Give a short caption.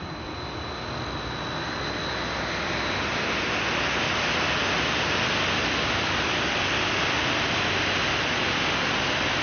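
Hoist drive of a HUSS Sky Tower ride running fast during an overspeed test: electric motor, gearbox and steel wire ropes running over the traction sheave.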